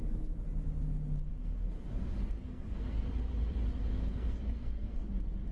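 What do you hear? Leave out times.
Scania OmniCity N230UD double-decker bus's five-cylinder diesel engine heard from inside the lower deck, its note rising and falling through the gear changes over a constant deep rumble.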